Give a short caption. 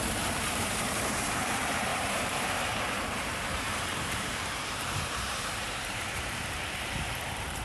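Steady rain hiss with cars passing on a wet road.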